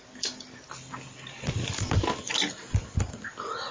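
Close-up chewing of soft, chewy sour rainbow candy belts, heard as scattered sharp mouth clicks and wet smacks.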